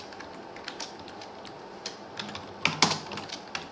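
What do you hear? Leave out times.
Computer keyboard keys clicking as someone types in short, irregular runs with pauses between them.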